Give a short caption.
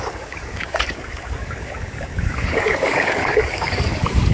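Wind buffeting the microphone over choppy lake water, with waves slapping and splashing against a canoe's hull in gusts.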